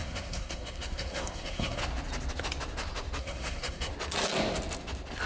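Weimaraner detection dog sniffing in a quick run of short sniffs while working a scent search for bat droppings, with one louder burst of noise about four seconds in.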